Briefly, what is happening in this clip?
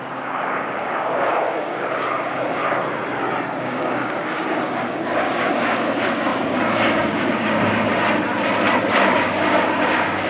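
Twin-turboprop airliner climbing out overhead, its engine and propeller drone growing steadily louder, with a steady low hum under a broad rushing noise.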